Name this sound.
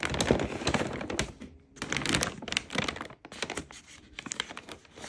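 paper bag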